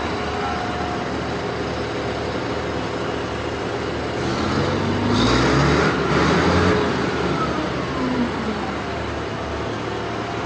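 Heavy diesel engine running steadily. About four and a half seconds in, a louder engine swells up close, with a short hiss, then its pitch slides down as it fades over the next few seconds.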